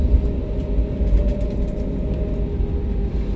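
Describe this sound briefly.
Jet airliner taxiing, heard inside the cabin: a steady low rumble from the wheels and airframe, with the engines' hum at taxi power.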